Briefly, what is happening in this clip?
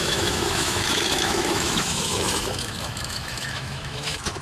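Water from a hose spray nozzle on its jet setting spraying onto rubber car floor mats.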